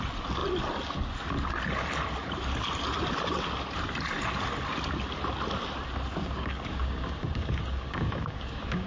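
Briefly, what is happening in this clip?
A fishing kayak being paddled on calm sea: water splashing from the paddle and lapping along the hull, with wind rumbling on the microphone.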